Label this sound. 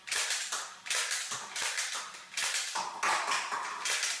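toy blaster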